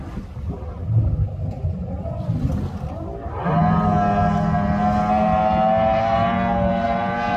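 Bass boat's outboard motor running at high speed: wind and water noise, then about four seconds in, a loud high-pitched engine whine that rises quickly in pitch and then holds steady, easing off slightly near the end.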